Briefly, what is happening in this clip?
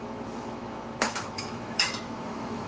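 Wrenches clinking against metal while the valve lash is set on a Briggs & Stratton Intek V-twin's rocker-arm adjuster.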